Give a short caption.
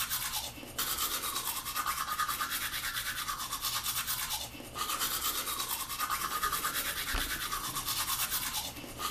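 Manual toothbrush scrubbing teeth.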